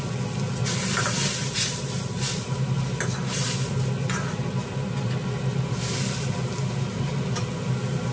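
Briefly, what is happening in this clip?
Chinese cleaver cutting through a block of tofu, its edge tapping the plastic cutting board in a series of light clicks.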